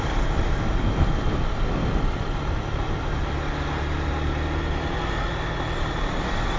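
Honda Fan 160 motorcycle's single-cylinder engine running at a steady cruise while riding, with road and wind noise picked up by a helmet-mounted motovlog microphone.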